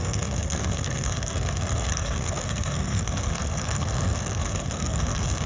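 Large bonfire of fresh pine brush burning: a steady low rush of noise with a few faint crackles scattered through it.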